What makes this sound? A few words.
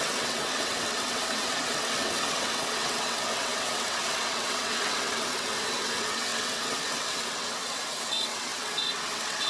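combine harvester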